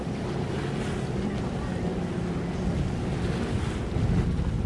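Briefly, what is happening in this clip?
Wind blowing across the microphone over open water, with a low steady motor hum underneath.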